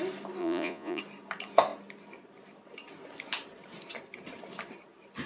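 Plastic training chopsticks clicking and scraping against a plastic divided plate as a toddler picks at rice, in scattered light taps; one sharp clack just under one and a half seconds in is the loudest.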